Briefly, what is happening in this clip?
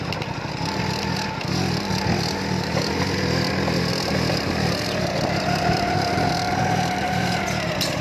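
Small motorcycle engine running as the bike rides along a rough dirt lane.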